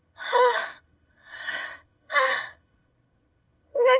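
A woman's three short, breathy, high-pitched gasps of excitement, the last one sliding down in pitch.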